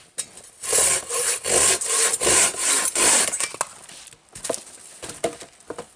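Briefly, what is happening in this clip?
Folding pruning saw with coarse teeth cutting through a dead branch by hand.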